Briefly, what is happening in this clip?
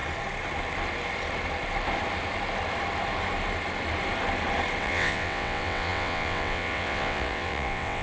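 Motorcycle engine running steadily while riding along a road, with road noise and traffic around.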